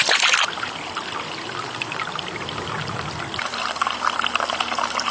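Water pouring from a valve on PEX tubing and splashing into a glass measuring cup; the flow stops abruptly about half a second in, leaving faint trickling.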